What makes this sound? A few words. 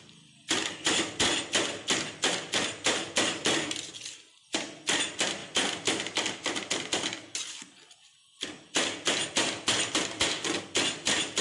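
knife chopping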